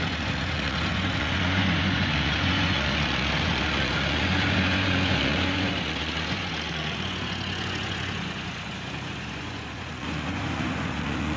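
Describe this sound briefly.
Sonalika DI-50 RX tractor's diesel engine running steadily under load while its rear implement churns water and mud in a flooded paddy field.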